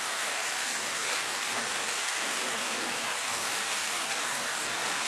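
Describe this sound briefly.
Steady rain falling on leafy foliage, a dense even patter.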